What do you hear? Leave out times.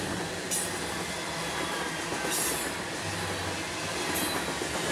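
Covered grain hopper cars of a freight train rolling past close by.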